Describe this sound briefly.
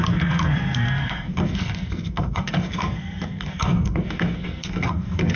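Scattered thunks, clicks and knocks of tools and metal parts being handled while body bolts and their holes are checked, over a steady low hum.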